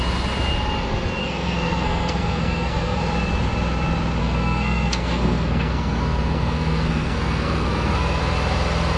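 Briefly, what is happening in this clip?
Kubota tractor's diesel engine running steadily under load as it hauls a trailer heaped with soil up a sandy track.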